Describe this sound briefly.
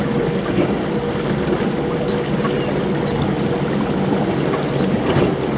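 Electric drive of a DC-converted Glastron speedboat whining under way.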